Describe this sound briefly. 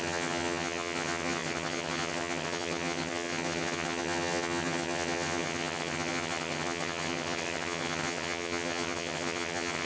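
Flowing water rushing steadily, an even unbroken sound of a stream or cascade.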